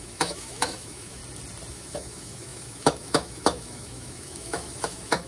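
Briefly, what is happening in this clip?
Metal spatula scraping and clicking against a wok while stir-frying diced chicken, onion and egg, with sizzling underneath.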